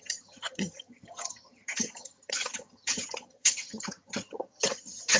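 Close wet chewing and lip-smacking from a monkey: a quick, irregular run of soft clicks and smacks.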